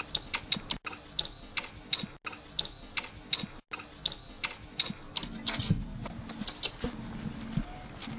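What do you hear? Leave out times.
Dry leaves and leaf litter crackling as macaques scramble over the ground and a baby macaque is dragged along it: quick, irregular clicks and rustles, broken by three brief drop-outs.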